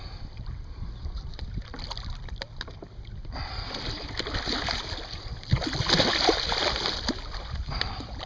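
Wind rumbling on the microphone and water lapping around a kayak, with a few light knocks about five and a half seconds in.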